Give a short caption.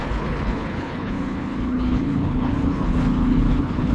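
Steady hum of road traffic.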